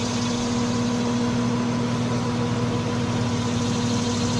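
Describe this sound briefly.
Carrier 3-ton R410A air-conditioner condensing unit running: a steady hum from the compressor with the rush of the condenser fan.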